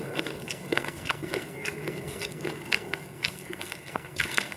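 Close-miked eating sounds: wet mouth clicks of chewing, with fingers squishing and mixing rice on a steel plate, in many short irregular clicks.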